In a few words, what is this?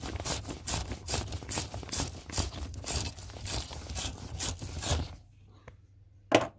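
deburring tool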